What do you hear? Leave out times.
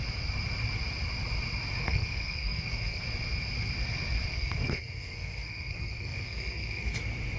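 Insects trilling steadily and high-pitched over a low steady rumble, with a few sharp clicks.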